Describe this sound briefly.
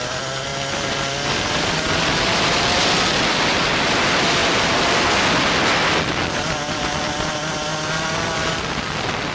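Go-kart engine running on track.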